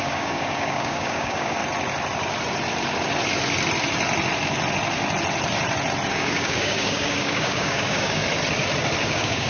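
Jeepney engine idling steadily.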